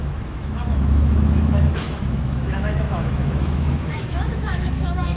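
City street ambience: a low, steady rumble of traffic that swells twice, with passersby talking indistinctly.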